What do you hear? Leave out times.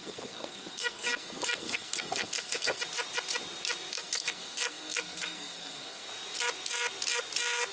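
Microwave oven transformer arcs, current-limited by a tap-water ballast resistor, striking again and again between a steel knife blade and an aluminium pie tin: rapid buzzing crackles in clusters.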